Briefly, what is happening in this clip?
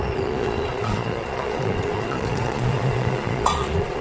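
A steel cup clinks and scrapes against a steel tray as thick milk is stirred.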